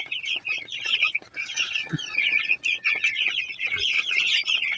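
A flock of twelve-day-old broiler chicks peeping: many short, high, falling cheeps overlapping without a break.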